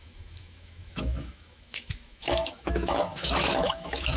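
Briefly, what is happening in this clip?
Hands scrubbing and rinsing bael fruits in a steel bowl of water, with irregular splashing and sloshing.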